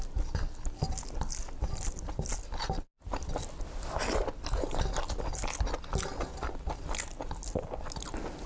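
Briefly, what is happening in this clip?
Close-miked ASMR eating: a person chewing and smacking mouthfuls of mutton curry and khichdi eaten by hand, with many small wet clicks and crunches.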